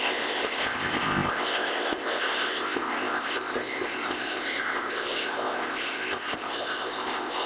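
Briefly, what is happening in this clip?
Passenger train on the move, heard from an open coach window: a steady rush of wind and rail noise, with the drone of the hauling diesel locomotive's engines beneath.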